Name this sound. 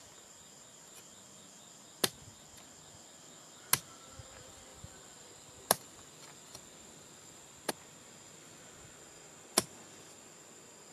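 hoe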